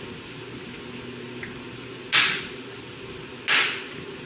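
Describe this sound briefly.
Pliers working a hose clamp on the upper radiator hose: a dozen or so sharp metallic clicks and snaps at uneven intervals, a few of them much louder than the rest.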